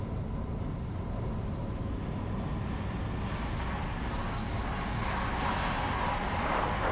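Cessna 172 cabin noise during the landing flare: the engine running at low power under a steady rush of air over the airframe. A brighter hissing rush builds from about halfway through and grows louder toward the end as the plane settles onto the runway.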